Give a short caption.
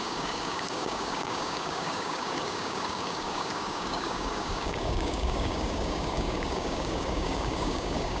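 Shallow stream running steadily.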